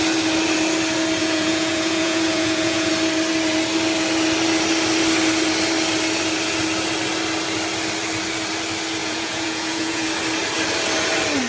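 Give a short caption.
Countertop blender running on a jar of liquid and leafy greens, loud.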